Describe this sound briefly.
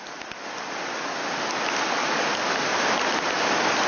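River in flood, brown floodwater rushing and churning through a stone-walled channel and under a bridge.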